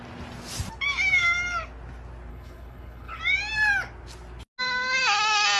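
Domestic cats meowing: two short meows that rise and fall in pitch, then, after an abrupt cut, a black-and-white cat's long, loud drawn-out yowl that shifts pitch in steps.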